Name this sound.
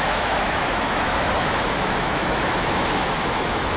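traffic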